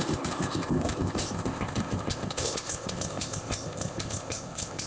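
Two-wheel power tiller's single-cylinder diesel engine running at idle, a steady rapid chugging beat.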